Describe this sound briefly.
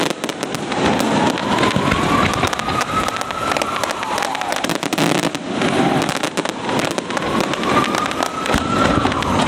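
Fireworks display in full barrage.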